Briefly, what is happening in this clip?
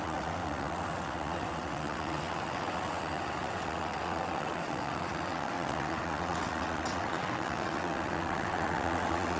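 Large John Deere tractor engine running steadily under load while pulling a reversible plough.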